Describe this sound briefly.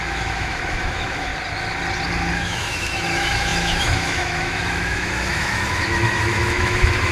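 Go-kart running around the track, its motor's pitch rising and falling over and over as it speeds up on the straights and slows into the corners.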